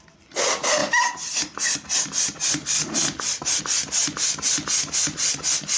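Handheld balloon pump worked quickly, about three strokes a second, each stroke a short rush of air, inflating a latex balloon. A brief squeak of rubbing latex comes about half a second in.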